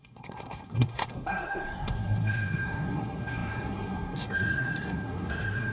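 2011 Kia Optima being started: a few clicks and the engine starting about half a second in, then the engine idling while a dashboard warning chime repeats about once a second.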